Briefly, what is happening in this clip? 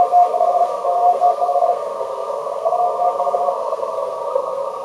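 Yaesu FT-950 HF transceiver receiving a Morse code (CW) signal on the 15 m band.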